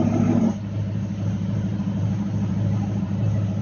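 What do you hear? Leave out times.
2008 Audi RS4's 4.2-litre V8 running through a rear-mounted turbo exhaust.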